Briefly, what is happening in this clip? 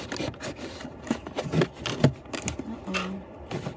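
Irregular plastic scraping, rubbing and clicking as a cabin air filter is worked into its housing behind the glove box.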